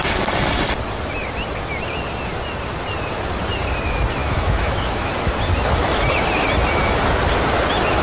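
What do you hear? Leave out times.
Outdoor ambience with a steady hiss and low rumble.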